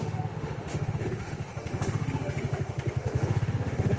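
Motorcycle engine running close by with a fast, even putter, amid crowd voices.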